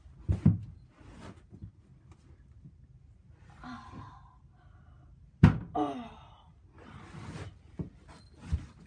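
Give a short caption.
Scattered thumps and knocks of someone moving about and bumping things in a small wooden shed, with brief rustling between them.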